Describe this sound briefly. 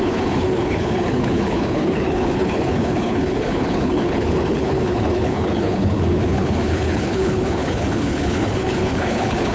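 CSX autorack freight cars rolling past at close range: a steady, loud rumble and clatter of steel wheels on rail.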